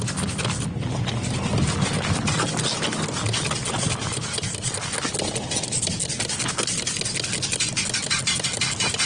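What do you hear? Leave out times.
Pressure washer spray blasting and spattering on a Honda welder generator's metal housing and frame, over a steady low hum from the pressure washer.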